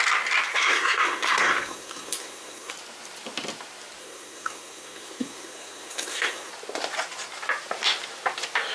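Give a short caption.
Items being handled and set down on a tabletop.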